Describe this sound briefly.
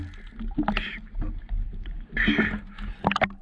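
Water splashing and sharp knocks as a speared grouper thrashes on the spear shaft at the surface.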